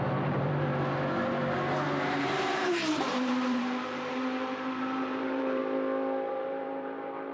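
Aston Martin Vantage GT3's Mercedes-AMG twin-turbo V8 race engine passing at speed: a steady high note drops sharply in pitch as the car goes by about three seconds in, then holds a lower note as it pulls away, slowly getting quieter.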